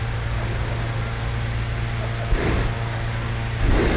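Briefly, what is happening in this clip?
Small petrol engine of a hot-air balloon inflator fan running steadily at an even speed.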